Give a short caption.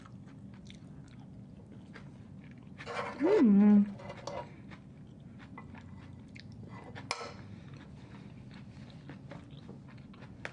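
Close-up chewing of a mouthful of spaghetti, with small wet mouth clicks throughout.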